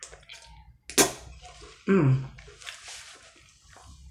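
Close-up mouth sounds of a person eating spaghetti: wet slurping and chewing, with a loud smack about a second in and a short hummed "mm" falling in pitch shortly after. Smaller wet clicks and smacks follow near the end.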